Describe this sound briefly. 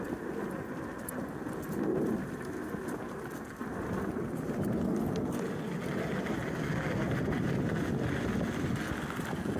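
Rolling noise of an electric unicycle's tyre on a gravel trail.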